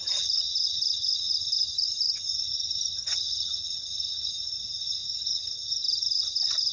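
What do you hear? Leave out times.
Night insect chorus.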